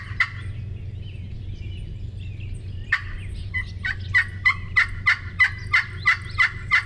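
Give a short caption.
Wild turkey gobbler gobbling several times in short bursts.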